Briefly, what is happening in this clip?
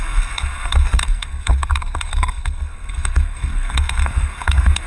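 Downhill mountain bike at speed: wind buffeting the microphone and knobby tyres running over dirt and roots, with frequent clicks and rattles from the bike's chain and frame over the bumps.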